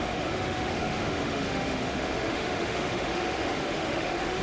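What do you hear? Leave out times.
Cabin noise of a 2011 Orion VII hybrid transit bus under way: steady drivetrain hum with road and tyre noise, heard from inside the passenger cabin.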